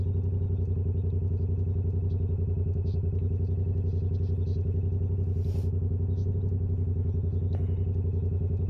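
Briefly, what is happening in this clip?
Yamaha R7's 689 cc parallel-twin engine through a Toce full-system exhaust, holding a steady note while the bike is ridden.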